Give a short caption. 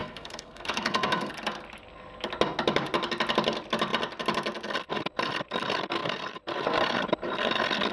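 A turning tool cutting into an out-of-round apple burl log spinning on a Laguna 18/36 wood lathe, roughing it down to a cylinder.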